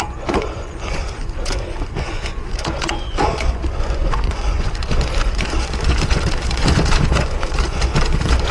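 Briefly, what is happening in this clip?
Cyclocross bike ridden over rough ground: scattered sharp clicks and rattles from the bike.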